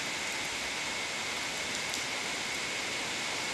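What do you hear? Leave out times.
Steady rain falling on wet paving and puddles, with scattered single drop hits standing out.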